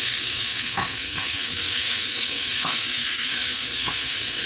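Spiralized zucchini noodles sizzling steadily in hot olive oil in a frying pan on medium-high heat, a sign that the pan is nice and hot. Three faint clicks come from metal tongs against the pan as the noodles are tossed.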